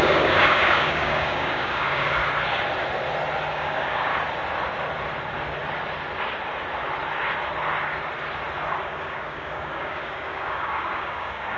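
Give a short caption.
A Metra diesel locomotive passes at speed with its engine running, and the sound of the engine and the train fades steadily as the train moves away.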